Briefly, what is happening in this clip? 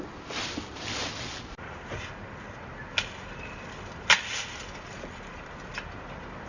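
Garden loppers snipping through thick zinnia stems.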